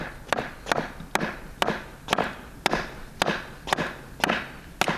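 Hatchet chopping a stick of firewood into kindling: a steady run of sharp wooden knocks, about two strikes a second.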